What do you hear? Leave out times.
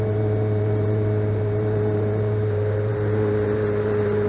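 Electric motor and propeller of an RC plane whining steadily in flight.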